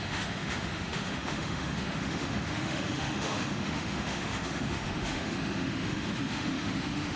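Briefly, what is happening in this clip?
Freight train of flat wagons rolling slowly past, steel wheels clicking and clattering over the rail joints, over the steady low drone of the M62 diesel locomotive's two-stroke V12 engine working as it pulls the train away.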